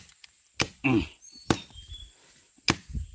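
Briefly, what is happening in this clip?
Machete blade chopping into the base of a young bamboo shoot: about seven sharp, irregularly spaced strikes.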